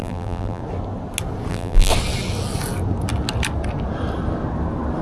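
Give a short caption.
Steady low outdoor background hum.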